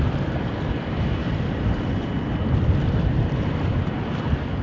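Steady wind and water noise on open water, with a low, uneven rumble underneath.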